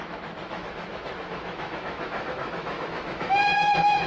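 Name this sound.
steam train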